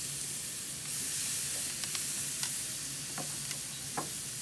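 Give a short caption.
Chicken leg quarters sizzling on a hot charcoal grill grate: a steady hiss. Irregular sharp clicks come as the metal tongs knock against the grate and the pan while more pieces are laid down.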